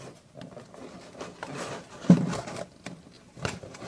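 Cardboard action-figure box being handled and worked at its taped flaps: irregular rustling and scraping with small clicks, and one louder knock about two seconds in.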